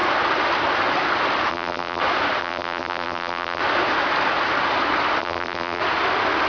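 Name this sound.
floodwater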